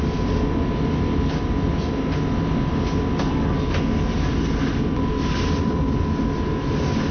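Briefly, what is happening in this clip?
Blower fan running with a steady rumble and a faint steady whine. Now and then light crackles of plastic wrap being pulled off a bumper.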